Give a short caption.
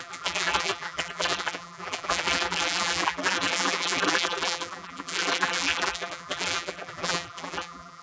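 Plastic snack bag of Takis rolled tortilla chips crinkling as it is pulled open and handled.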